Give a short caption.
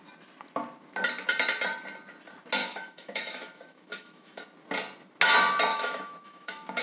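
Pliers gripping and turning the bolt that holds an exhaust fan's metal blade on the motor shaft: a series of metallic clinks and scrapes with a slight metal ring.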